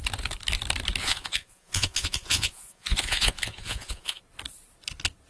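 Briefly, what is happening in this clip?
Computer keyboard typing.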